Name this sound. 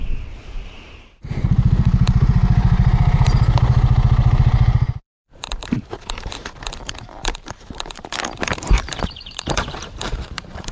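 motorcycle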